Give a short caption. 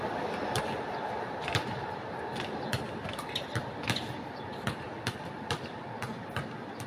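Basketballs bouncing on a hard outdoor court, with irregular sharp knocks from balls striking the rim and backboard, over a steady background of indistinct voices.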